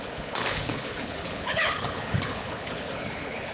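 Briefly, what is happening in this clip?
Badminton rally.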